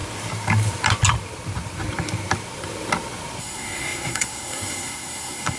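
Scattered sharp clicks and light taps from hands and tools working a fly held in a fly-tying vise. They come at an uneven pace, with the loudest pair about a second in.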